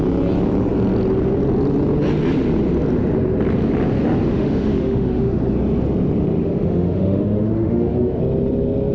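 Sportbike engine running at highway speed under a steady rush of wind. The engine pitch climbs over the last couple of seconds as the bike accelerates.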